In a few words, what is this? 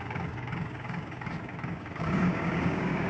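backhoe loader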